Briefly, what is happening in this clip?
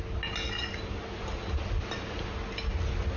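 Cutlery clinking against plates a few times, each strike ringing briefly, over a low rumble.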